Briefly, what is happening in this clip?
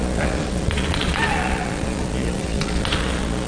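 Cutting horse's hooves knocking and scuffing in the arena dirt as it works a calf, over a steady hum of arena ambience.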